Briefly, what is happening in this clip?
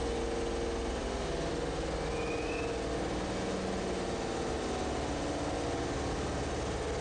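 Kintetsu 8600-series electric train standing at an underground station platform, its onboard equipment humming steadily.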